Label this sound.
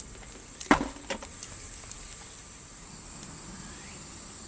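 outdoor ambience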